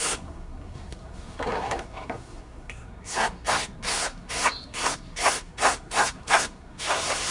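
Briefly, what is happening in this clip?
Aerosol can of brake cleaner hissing as it is sprayed onto a car's bare rear drum brake backplate.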